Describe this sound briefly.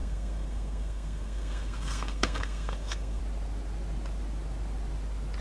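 Plastic CD jewel case being handled and turned in the fingers.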